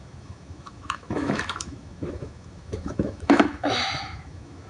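A child handling Play-Doh and its plastic tub: small clicks and rustles as green dough is dug out of the pot and squeezed, with one sharp plastic knock about three and a half seconds in, the loudest sound, followed by a brief rustle.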